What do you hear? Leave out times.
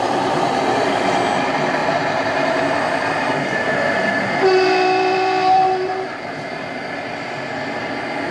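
Radio-controlled scale trucks running, their sound modules playing diesel engine noise.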